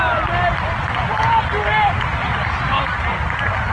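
Scattered distant shouts and calls of players and spectators across an open soccer field, short and overlapping, over a steady low wind rumble on the microphone.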